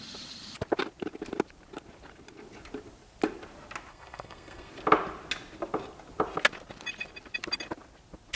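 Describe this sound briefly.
Hands handling wiring at a blade-fuse block: a scattered run of small clicks, taps and scrapes of cables, terminals and plastic parts.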